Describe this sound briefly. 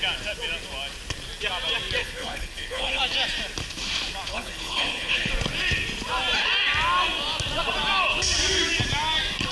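Five-a-side football on an artificial pitch: players shouting and calling to each other at a distance, indistinct, with scattered thuds of the ball being struck.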